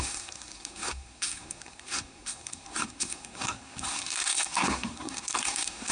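Fingers poking into and then pulling up a glossy, bubbly slime in a plastic tub: scattered small pops and crackles at first, then a denser, louder run of sticky crackling and tearing about four seconds in as the slime is lifted and stretched.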